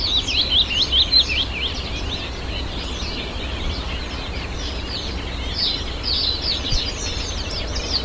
Srem, Puchalski's urban park near the hospital, swamps - swamps in the summer morning
recorder early morning, birds and insects were very active, but h4n mics didn't get the detalis as well all the stereo image. as if the air was trembling from all the noise. unfortunately inevitable car sounds in the background
Śrem, Poland, 4 July 2010